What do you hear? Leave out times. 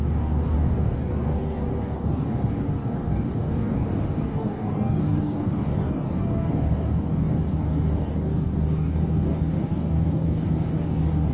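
Cabin sound of a 2007 New Flyer D60LFR articulated diesel bus under way: its Cummins ISM diesel engine drones steadily with a faint whine that slides slowly in pitch.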